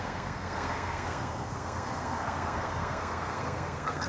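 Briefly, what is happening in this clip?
Geese honking.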